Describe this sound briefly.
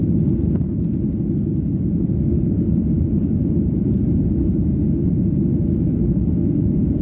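Boeing 737 jet engines at takeoff power heard inside the passenger cabin during the takeoff roll: a steady, loud, deep roar.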